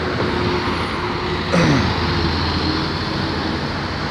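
Road traffic with a single-decker bus driving past, its engine running steadily. About two seconds in, a passing vehicle's engine note drops in pitch.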